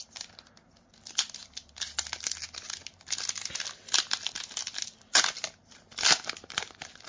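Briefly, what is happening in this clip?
Wrapper of a Select AFL Footy Stars 2024 trading-card pack being crinkled and torn open by hand: a run of irregular crackles and rips.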